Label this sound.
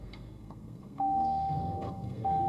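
turn signal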